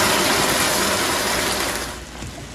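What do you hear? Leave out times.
Tomato purée hitting hot butter and oil in a nonstick pan, sizzling loudly and spattering.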